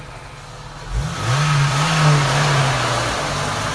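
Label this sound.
jeep engine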